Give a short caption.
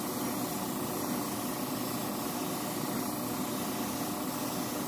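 Airbrush spraying a thinned flow coat of clear: a steady hiss over a steady motor hum.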